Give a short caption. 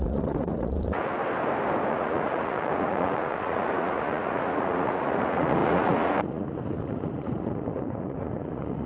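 Off-road vehicle engines running while riding, across several cut-together clips.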